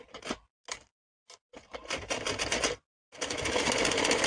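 A few short clicks and handling noises, then about three seconds in a sewing machine starts up and runs steadily, stitching a seam with a fast, even rhythm.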